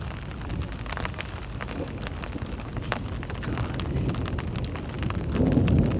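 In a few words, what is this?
wind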